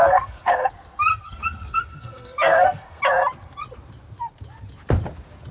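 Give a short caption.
Beagles barking and yelping in short bursts.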